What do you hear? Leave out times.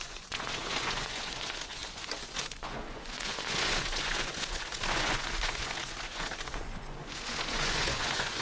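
Hands crushing and crumbling block gym chalk into powder in a bowl: dense, continuous crunching and crackling with occasional sharper snaps.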